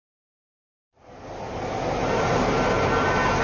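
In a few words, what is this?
ambient noise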